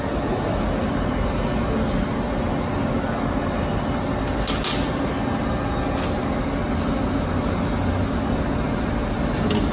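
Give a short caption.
Small metal clicks and taps from handling a DDEC VI injector in its steel spring-removal fixture, over a steady workshop hum.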